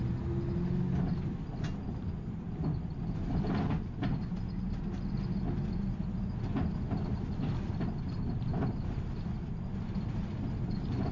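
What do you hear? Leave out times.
Route bus driving along, heard from inside the cabin at the front: engine running steadily with road noise.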